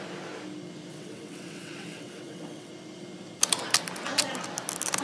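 A steady low hum, then about three and a half seconds in a sudden, louder run of sharp crackles: thin vinyl wrap film being pulled and crumpled away from a car's side-view mirror.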